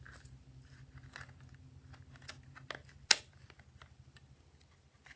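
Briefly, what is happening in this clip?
Hands handling a small plastic toy makeup case: scattered sharp plastic clicks and taps.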